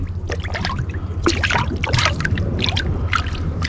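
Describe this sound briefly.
Sea water lapping and trickling among shoreline rocks, with many small irregular splashes over a low steady hum.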